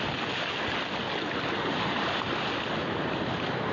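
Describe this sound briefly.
Sea surf breaking on a sandy beach: a steady, loud wash of waves, with wind rumbling on the microphone.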